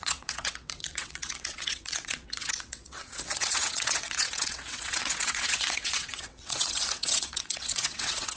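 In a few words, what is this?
baking paper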